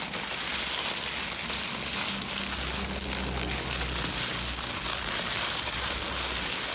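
Tissue paper rustling and crinkling as hands gather and handle it into a paper flower, with a steady stream of small crackles.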